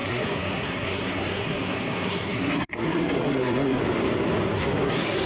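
Bus engines running amid traffic rumble, a steady noise with no clear events. It drops out for an instant about two and a half seconds in and comes back louder and hissier.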